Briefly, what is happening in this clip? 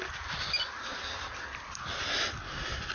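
A few faint clicks from a LiPo battery and its lead being handled close to the microphone, over a low rumble of wind on the microphone.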